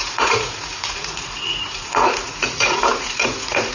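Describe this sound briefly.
Onions, green chillies, garlic and curry leaves sizzling in oil in a kadai, while a flat spatula stirs them and scrapes and knocks against the pan many times at an uneven pace.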